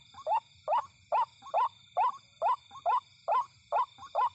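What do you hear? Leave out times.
White-breasted waterhen calling.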